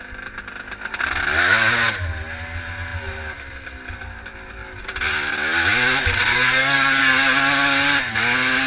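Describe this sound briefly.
Vintage twinshock motocross bike engine, heard close from a camera on the rider, revving up and down as it rides, its pitch rising and falling again and again with throttle and gear changes.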